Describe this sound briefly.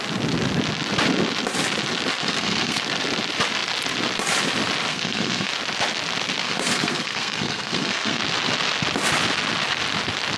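Senatore aerial fireworks show: a quick run of sharp shell bursts over steady crackling.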